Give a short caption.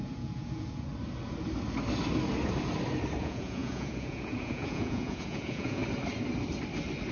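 Diesel-hauled passenger train passing close by at a level crossing.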